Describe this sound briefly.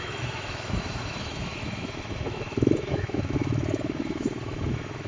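Motorcycle-heavy street traffic: a steady low engine rumble and road noise.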